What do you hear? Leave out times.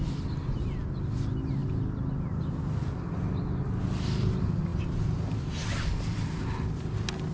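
Wind on the microphone and water lapping against a kayak hull, a steady low rumble.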